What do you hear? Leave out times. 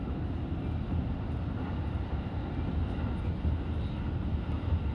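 JR Central 313 series electric train running along the line, heard from inside the front car: a steady low rumble of wheels on rail, with a few faint knocks from the track scattered through.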